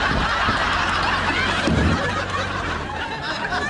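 Studio audience laughing, a crowd of many voices together that tapers off near the end.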